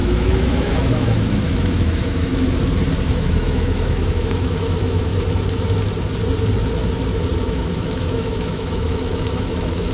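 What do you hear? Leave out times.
Steady mechanical hum with a hiss over it, like running machinery.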